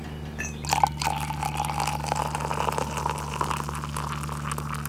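Coffee poured from a stainless steel percolator pot into an insulated mug. A clink about a second in is followed by a steady stream of liquid that lasts until near the end.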